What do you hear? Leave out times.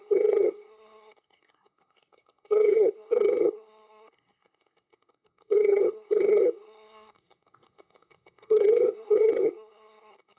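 Telephone ringback tone heard on a phone line.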